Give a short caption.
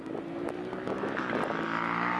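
Electric racing motorcycle passing on the straight.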